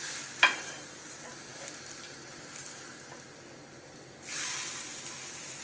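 Eggs frying in capsicum-ring moulds on a hot tawa, sizzling steadily, with the sizzle swelling again about four and a half seconds in. A single sharp metallic clink of a utensil against the pan comes about half a second in.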